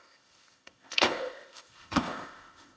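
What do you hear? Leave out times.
A plastic bumper trim panel being pushed and knocked into place by hand in a pickup's front bumper.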